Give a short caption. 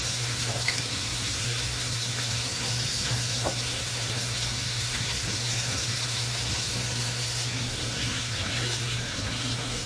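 Kitchen faucet running into a stainless steel sink while dishes are rinsed and scrubbed by hand.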